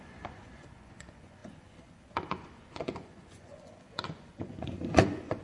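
Plastic trim-removal tools clicking and knocking against a car's plastic fuel-filler door housing as it is pried out of the body. There are a few scattered clicks and one loud sharp clack about four and a half seconds in.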